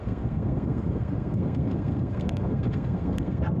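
Wind rumbling on the microphone, a steady low noise, with a few faint sharp clicks.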